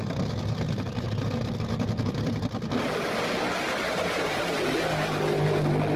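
Racing powerboats running loud at full throttle, with the hiss of their spray. The sound steps up louder about two and a half seconds in, and a steady low engine note holds near the end.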